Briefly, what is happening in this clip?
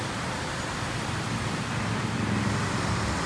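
Road traffic noise.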